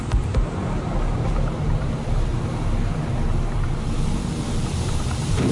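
Steady rushing drone of a commercial kitchen's extractor hood fan running, with a few light knocks near the start.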